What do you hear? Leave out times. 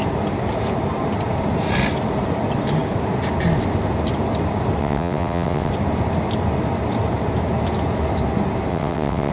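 Steady rumble of a moving car heard from inside its cabin, with a few brief faint rustles.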